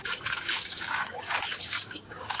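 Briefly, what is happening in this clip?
Scissors cutting through a sheet of craft paper, with the paper rustling and crackling as it is handled: a run of quick, irregular snips and crinkles.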